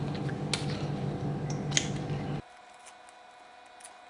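Kaffir lime leaves being torn by hand: a few short, crisp snaps about a second apart, fainter ones near the end. A low background hum cuts out partway through.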